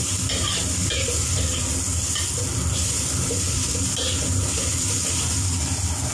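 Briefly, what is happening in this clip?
Shredded cabbage, carrot and celery stir-frying in a wok, sizzling steadily while a spatula scrapes and clicks against the pan now and then; the vegetables are being fried until they wilt.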